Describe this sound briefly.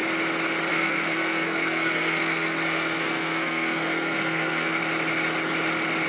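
A vehicle engine and road noise hold a steady cruising speed.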